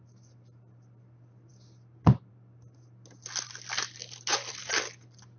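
A single sharp click, then a hockey card pack's foil wrapper being torn open and crinkled for about two seconds.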